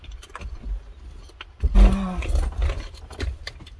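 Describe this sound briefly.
Rustling and soft thumps as mattress pads are patted down onto hook-and-loop (velcro) strips and a blanket is spread over them.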